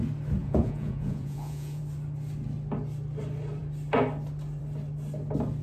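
Long thin wooden rolling pin working a thin sheet of baklava dough on a wooden board: the dough rubbing and rustling over the pin, with four knocks, the loudest about four seconds in. A steady low hum runs underneath.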